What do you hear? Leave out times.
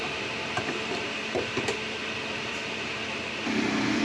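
Steady street traffic noise from passing motor vehicles.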